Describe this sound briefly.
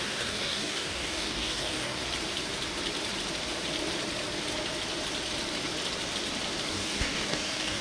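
Z scale model freight train running on the layout: a steady hissing rattle of the small wheels on the rails.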